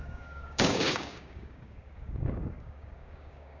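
A single .270 rifle shot, a 150-grain Prvi Partizan soft-point round, about a second in: one sharp crack with a short fading tail. A much fainter thump follows about two and a half seconds in.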